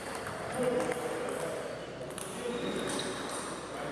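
Table tennis balls clicking off bats and tables, a few scattered hard ticks, over the chatter of voices in the hall.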